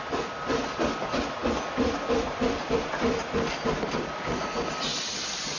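Steam locomotive working, its exhaust chuffing in quick regular beats, about four a second, as it moves its train of coaches. Near the end a loud rush of hissing steam takes over.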